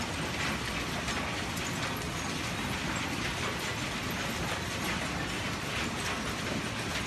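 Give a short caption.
A construction and industrial waste sorting line running.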